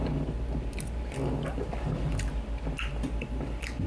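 A person quietly chewing a mouthful of donut, with a few scattered soft mouth clicks, over a faint steady low hum.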